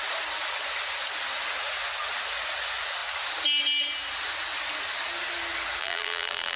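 Steady rushing noise of floodwater and rain in a flooded street, with one short car horn honk about three and a half seconds in.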